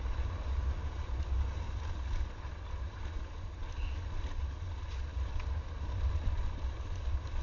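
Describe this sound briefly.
Motorcycle riding along a dirt trail: steady engine drone mixed with heavy wind buffeting on the camera microphone.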